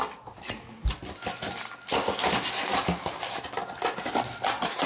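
Crinkling and tapping as Pokémon booster pack wrappers and trading cards are handled: scattered sharp taps, a denser stretch of crinkling from about two seconds in, and the loudest tap near the end.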